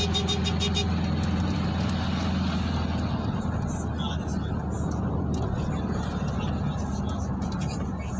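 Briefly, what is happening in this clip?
Steady engine and road drone heard inside a moving car's cabin, with faint, indistinct voices.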